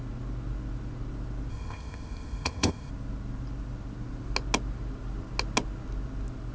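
Computer mouse clicked three times, each a quick pair of clicks about a fifth of a second apart, over a low steady hum.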